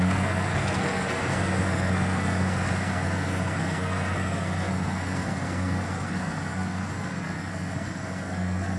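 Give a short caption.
Kubota DC-70 rice combine harvester running while it harvests, its diesel engine giving a steady low note.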